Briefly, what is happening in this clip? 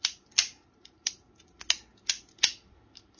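Magnetically modified infinity cube, a plastic folding fidget cube fitted with magnets, being flipped by hand.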